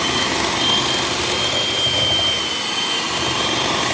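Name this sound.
hand mixer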